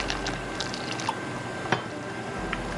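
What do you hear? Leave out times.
Wire whisk beating a thick besan-flour batter in a stainless steel bowl: a busy rattle of small clicks as the wires strike and scrape the steel.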